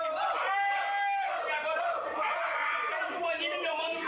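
Men's voices shouting and whooping in reaction to a rap-battle punchline, with long drawn-out cries about a second in.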